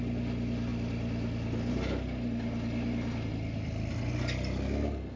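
Toyota rock buggy's engine running at low crawling revs as it climbs and turns on top of a large boulder, revving up briefly a couple of times, mostly near the end.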